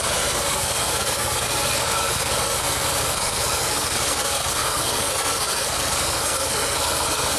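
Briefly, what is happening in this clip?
Engine of a small ride-on rice reaper running steadily as the machine cuts through standing rice.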